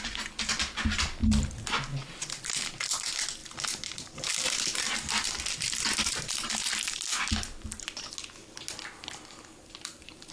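Plastic wrapper of a mini Bubulubu candy bar crinkling and tearing as it is unwrapped, for several seconds, then dying down near the end. A soft low thump comes about a second in.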